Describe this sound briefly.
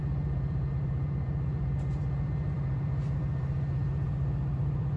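Diesel commuter locomotive running steadily with a low hum while the train stands at the platform.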